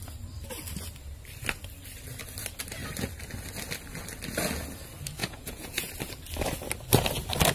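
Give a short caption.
Black plastic polybags crinkling and rustling in irregular bursts as the soil in them is pressed and handled.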